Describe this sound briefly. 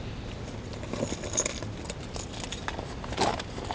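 Hands rummaging through a small bag of fishing tackle: scattered light clicks and rustles of small hard items.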